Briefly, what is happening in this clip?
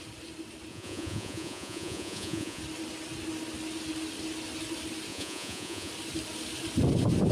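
Wind buffeting the microphone in uneven gusts over a steady hiss and a faint, steady low hum.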